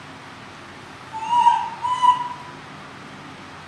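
Baby macaque giving two short, high calls in a row, about one and a half seconds in.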